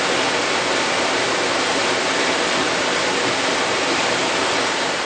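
A steady, even hiss of background noise with no distinct knocks or clicks.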